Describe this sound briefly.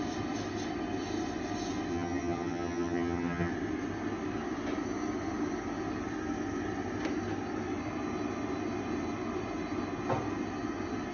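Steady drone of a dental lab dust-extraction work box running while a milled zirconia restoration is trimmed with a bur in a handpiece, with a few faint clicks.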